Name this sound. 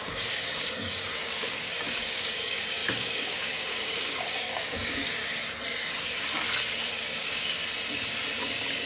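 water tap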